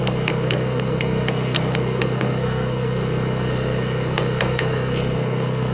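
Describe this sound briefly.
Portable generator engine running steadily at a constant speed, with scattered metallic clicks and taps of hand tools against the windmill head.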